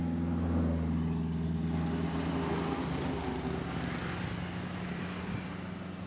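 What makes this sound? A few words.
truck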